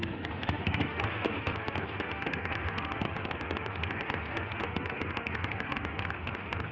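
Audience applauding: a dense mass of overlapping hand claps that starts suddenly and thins out near the end.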